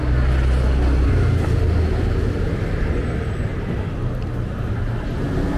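Street traffic: a motor vehicle passing close, its low engine rumble and tyre noise loudest about a second or two in, then easing to a steady traffic hum.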